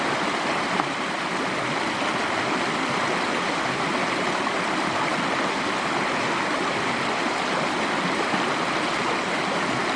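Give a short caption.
Stream water rushing and gurgling in a steady, continuous wash.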